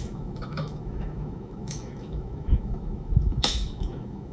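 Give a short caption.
Plastic safety seal being picked and torn off the cap of a plastic salad dressing bottle: faint crinkling of plastic with a few sharp clicks.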